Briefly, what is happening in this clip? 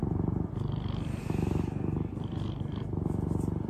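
Orange tabby cat purring right at the microphone while being scratched on the head, a steady low pulsing purr that swells and dips with each breath.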